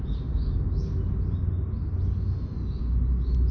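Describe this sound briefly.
Small birds chirping in short, repeated calls throughout, over a steady low rumble.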